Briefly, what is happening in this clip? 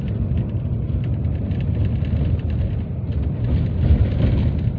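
Steady low rumble of tyre and wind noise, heard from inside a road vehicle moving at speed.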